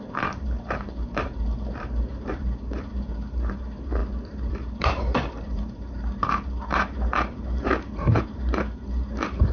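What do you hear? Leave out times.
Close-up crunching of a lump of white edible clay being bitten and chewed.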